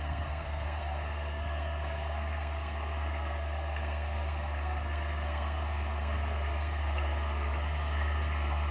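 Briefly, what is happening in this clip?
John Deere 7810's 8.1-litre six-cylinder diesel running steadily under load, pulling a five-furrow plough through the soil, a deep steady drone.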